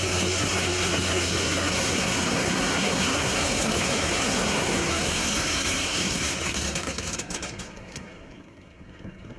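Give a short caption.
Fairey Firefly's Rolls-Royce Griffon V12 aero engine idling steadily on the ground, propeller turning.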